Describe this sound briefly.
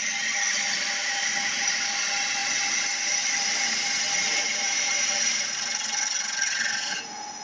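Stone CNC router's spindle motor running with a steady whine.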